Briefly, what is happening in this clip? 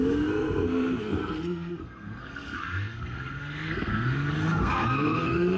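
BMW M2's turbocharged straight-six revving up and down as the car drifts, with the tyres squealing and skidding on the tarmac.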